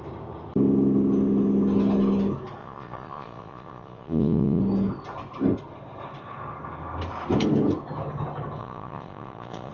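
Semi-truck air horn sounding a long blast, then a shorter one, a quick tap and another short blast, each a steady chord that starts and stops abruptly, over the steady drone of the truck's engine and road noise.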